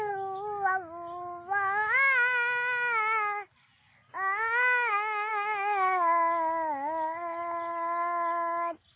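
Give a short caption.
A single high-pitched voice chanting Arabic recitation in long, sliding, ornamented phrases.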